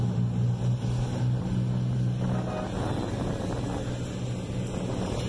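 Lifeboat launching off its beach carriage into breaking surf: engines running steadily under the splash and rush of the waves, with wind on the microphone.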